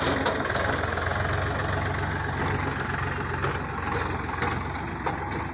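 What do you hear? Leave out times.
Small tractor's engine running steadily while it works a loader attachment.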